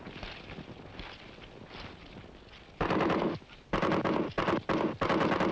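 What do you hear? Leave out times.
Automatic rifle fire from an M16-type rifle.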